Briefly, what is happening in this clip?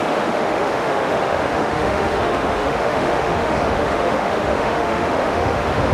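Whitewater rapids rushing and splashing around an open canoe, heard from a camera low in the hull right by the water: a steady, loud rush of water.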